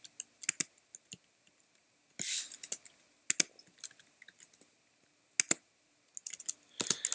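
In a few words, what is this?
keyboard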